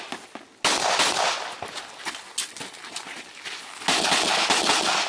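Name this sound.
pistol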